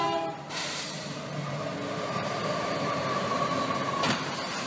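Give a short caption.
Freight train horn sounding briefly.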